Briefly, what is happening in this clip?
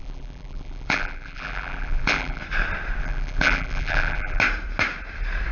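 Shotgun shots fired at ducks.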